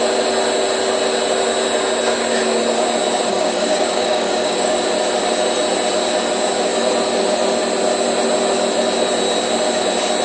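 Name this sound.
gear hobbing machine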